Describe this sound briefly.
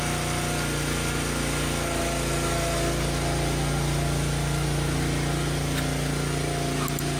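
Small engine running steadily, from a motorised calf-milk feeding cart.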